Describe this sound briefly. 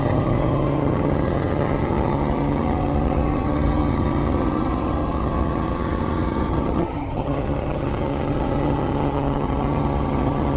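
Zontes T350X motorcycle's single-cylinder engine pulling hard at high speed, its pitch rising.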